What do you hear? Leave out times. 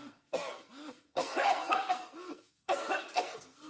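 A man coughing hard in repeated fits, the chesty cough of a patient just diagnosed with a lung infection.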